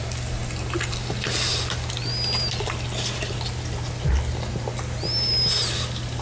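French bulldog mouthing and chewing a raw sardine on rocks: small scattered clicks of teeth and stones, with one soft thump a little past halfway. A thin high whistle-like call, rising, holding, then falling, repeats about every three seconds over a low steady hum.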